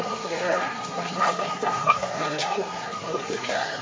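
Leashed police apprehension dogs whining and yipping excitedly, with one loud short cry about two seconds in, over crowd chatter.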